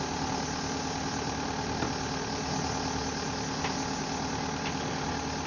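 A sailing yacht's inboard engine running steadily as the boat is manoeuvred under power for a stern-to mooring approach.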